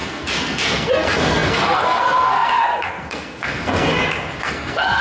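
Several dull thuds and knocks from the wrestling ring, with voices shouting in between.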